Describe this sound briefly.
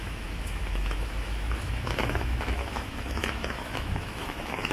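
Rain falling on a city street: a steady hiss with scattered close drops tapping irregularly, over a constant low rumble.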